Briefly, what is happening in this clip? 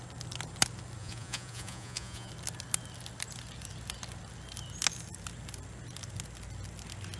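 Lit charcoal briquettes under a cast iron Dutch oven crackling, with scattered sharp ticks and pops over a steady low hum.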